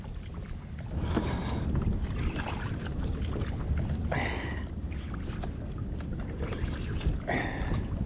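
Wind buffeting the microphone on a kayak out on open water, a steady low rumble that picks up about one and a half seconds in. Over it come a few short splashes of water.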